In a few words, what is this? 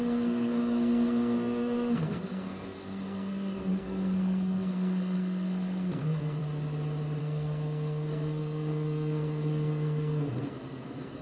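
motorcycle engine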